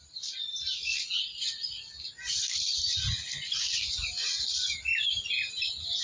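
Many small birds chirping and twittering together in a dense, overlapping chorus, with a run of quick separate chirps standing out about five seconds in.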